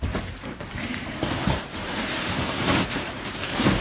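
Thin clear plastic bag crinkling and rustling as it is handled and tugged at to get it open.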